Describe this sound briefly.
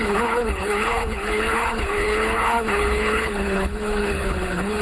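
TM 125cc two-stroke racing kart engine at full race pace. Its revs rise and fall again and again as the kart slows for corners and accelerates out of them.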